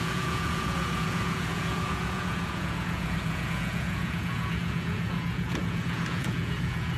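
A vehicle engine idling steadily close by. Two sharp clicks come near the end, as a car door latch is worked and the door opened.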